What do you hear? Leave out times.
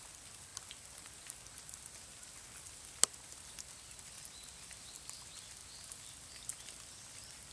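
Light rain falling: scattered single drops ticking sharply now and then over a faint steady patter.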